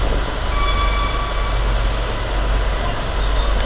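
Steady low background hum with faint hiss, with a few faint, brief high tones about a second or two in.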